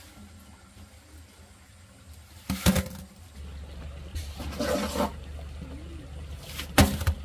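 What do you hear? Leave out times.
Water splashing in about five short, separate bursts.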